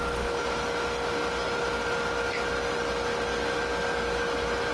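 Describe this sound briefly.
Low steady hum with two steady thin tones over a faint hiss: background hum.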